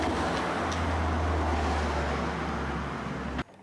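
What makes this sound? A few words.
car engine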